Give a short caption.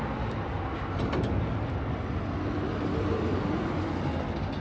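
Schindler 3300 elevator in use.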